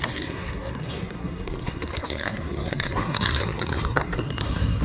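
Street traffic noise of a busy city street, with a low rumble building near the end.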